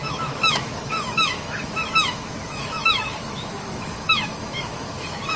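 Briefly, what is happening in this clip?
Black swan calling.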